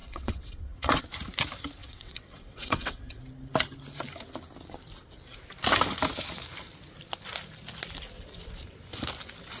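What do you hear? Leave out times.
Dry sticks and branches knocking together and cracking as they are handled and laid in a pile on rocky ground: irregular sharp clicks and cracks.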